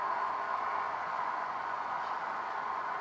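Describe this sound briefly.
HO-scale model passenger train rolling past, a steady even running noise of its wheels on the rails with a faint whine.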